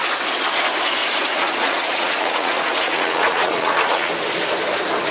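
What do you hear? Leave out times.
Jet noise from the Red Arrows' BAE Hawk T1 jets flying past.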